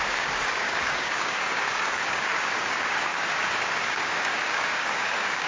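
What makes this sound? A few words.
audience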